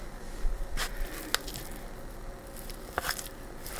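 A fork working through pulled pork in a plastic bowl: soft, irregular squishing and scraping, with a few sharp clicks as the fork knocks the bowl.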